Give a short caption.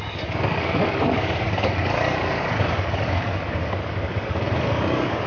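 Motorcycle running steadily on the road.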